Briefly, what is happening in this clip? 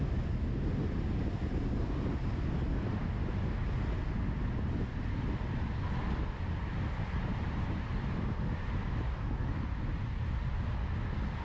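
Car driving on a highway.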